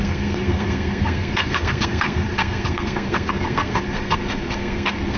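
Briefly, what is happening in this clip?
Kitchen knife chopping onion on a plastic cutting board: several runs of quick, sharp taps, over a steady mechanical hum.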